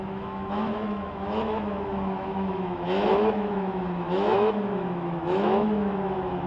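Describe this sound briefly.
Small demolition-derby car engines running and revving, their pitch rising and falling again and again.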